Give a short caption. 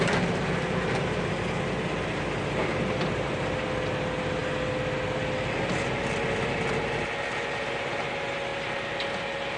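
Engine of a cable-ploughing rig running steadily under load as the plough draws plastic pipe into the ground.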